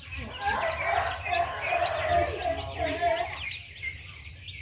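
Young chickens peeping as they feed, many short high chirps, with a louder, lower call from about half a second in to about three and a half seconds.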